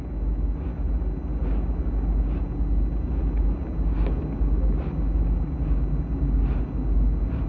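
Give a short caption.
Steady low rumble and hiss of an old archival recording.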